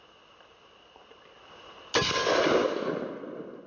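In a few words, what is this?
rifle shot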